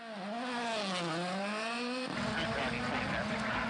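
Ford Puma Rally1 rally car's turbocharged four-cylinder engine held at raised revs at the stage start, its pitch rising and falling. About two seconds in the sound changes abruptly to a rougher, closer in-car sound of the engine still running.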